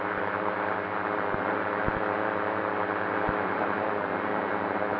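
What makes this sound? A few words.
drone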